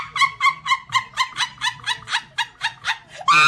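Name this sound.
laughter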